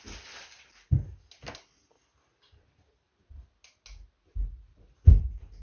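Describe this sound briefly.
Handling noise from a small plastic solar lantern being turned over in the hands.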